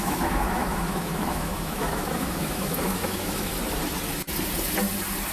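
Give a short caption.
A dense, low rumbling noise that starts suddenly and runs on steadily, with a faint steady hum underneath.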